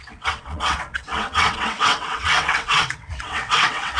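Teflon thread-seal tape being pulled off its roll and wound around the threads of a plastic pipe fitting: a run of short noisy strokes, about three a second.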